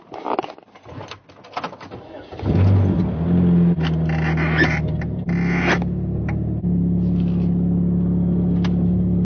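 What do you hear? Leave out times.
A few clicks and knocks.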